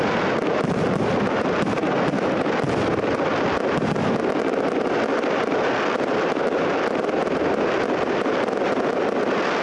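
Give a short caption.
Fireworks barrage: shell bursts and crackle following so closely that they run together into one loud, continuous din.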